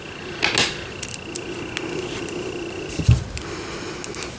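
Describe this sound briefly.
Small clicks and taps of nail-art tools and a polish bottle being handled on a tabletop.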